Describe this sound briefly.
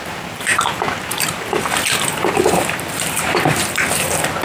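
Close-miked chewing and lip smacking of a person eating biryani and egg curry by hand: a steady run of small, sharp mouth clicks and wet smacks.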